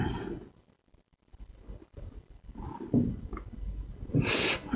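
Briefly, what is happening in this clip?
A man breathing.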